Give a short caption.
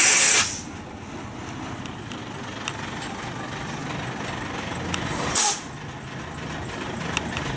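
Heavy trucks' diesel engines running close by as they move along.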